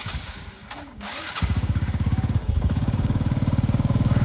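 Step-through motorbike's small engine being started: a few clicks and knocks, then the engine catches about one and a half seconds in and runs steadily with an even, quick beat, growing slightly louder.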